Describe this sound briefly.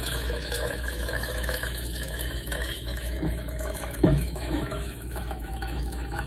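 Water poured from a stainless saucepan into an insulated stainless steel bottle, a faint, steady filling sound.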